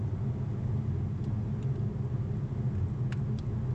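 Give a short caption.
A steady low machine hum runs throughout, with a few faint, short clicks of hand tools as hands work in the engine bay.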